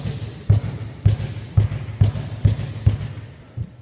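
A ball being bounced repeatedly on a wooden gym floor, about two low thuds a second, fading out near the end.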